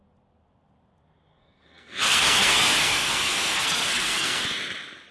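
A 54 mm K-class sugar-fuel rocket motor firing on a static test stand: about one and a half seconds in it lights and goes at once to a loud, steady rushing hiss, lasting just under three seconds before tailing off as the propellant burns out. A clean, nominal burn, with the case holding together.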